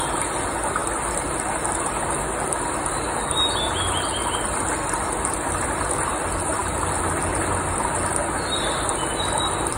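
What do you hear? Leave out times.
Steady high-pitched insect trilling, like crickets.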